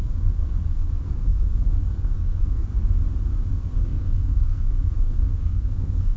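Steady low rumble with a faint hiss over it, unchanging and without separate events.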